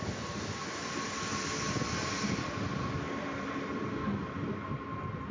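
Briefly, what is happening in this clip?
Electric passenger multiple-unit train running steady, with a continuous rumble and a steady thin whine.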